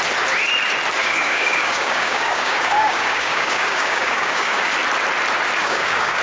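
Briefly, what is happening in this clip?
Audience applauding steadily after a eulogy.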